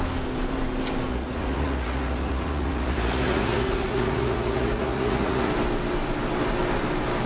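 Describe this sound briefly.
Truck engine and road noise heard from inside the cab while driving: a steady low drone.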